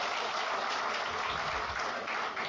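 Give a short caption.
Audience applauding.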